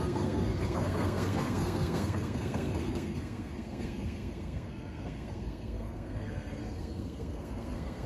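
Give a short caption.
Freight train of empty double-stack intermodal well cars rolling past, steel wheels running on the rails in a continuous rumble with clattering over the joints.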